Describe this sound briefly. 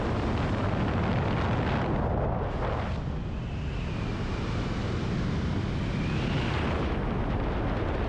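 Loud, steady wind noise buffeting a helmet-mounted camera microphone as a skydiver descends under an open parachute canopy, with faint whistling now and then.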